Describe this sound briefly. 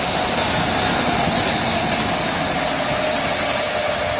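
TGV high-speed train running past at speed: a steady rushing noise with a whine that falls slowly in pitch.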